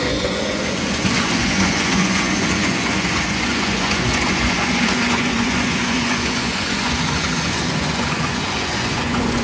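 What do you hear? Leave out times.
Bus engine running steadily.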